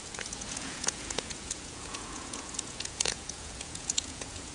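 Wood campfire crackling faintly, with small irregular pops and snaps and a louder snap about three seconds in.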